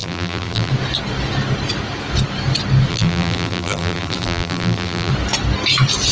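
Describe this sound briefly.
A utensil clicking and scraping irregularly against a stainless steel mixing bowl while flour and mashed boiled pumpkin are stirred into a dough.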